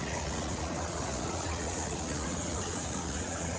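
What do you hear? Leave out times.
Water pouring over a concrete dam spillway and rushing down rocky rapids.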